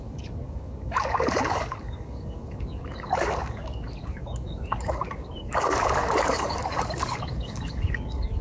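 Water splashing in three bursts, the last the longest and loudest.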